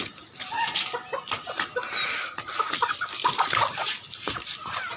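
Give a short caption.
Domestic chickens clucking and squawking as they are chased around.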